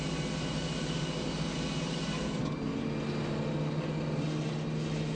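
Engine-driven circular sawmill blade cutting black locust, with the engine running steadily underneath. The cutting noise stops about two and a half seconds in, leaving the engine and the freewheeling blade running.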